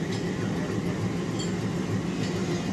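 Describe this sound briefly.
ALCO diesel locomotive's engine idling with a steady low hum, close by. A few faint metallic clinks from the screw coupling being worked between locomotive and coach.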